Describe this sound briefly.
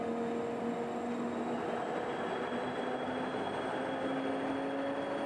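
Ikarus 260.T1 trolleybus heard from inside the passenger cabin, its electric traction motor whining as the bus accelerates. Several whining tones climb steadily in pitch together over a steady running noise.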